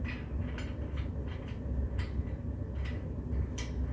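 Metal bed-frame rails being handled and fitted together: a few irregular light clicks and taps of metal on metal, over a steady low rumble.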